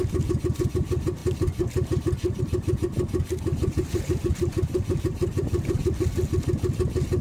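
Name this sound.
boat engine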